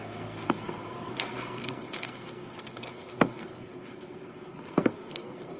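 Hands working potting mix around petunia plants in a pot: soft rustling with a few sharp clicks and taps, two close together near the end. A low steady hum sits underneath.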